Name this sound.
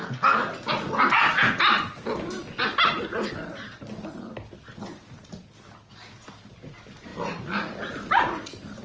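puppy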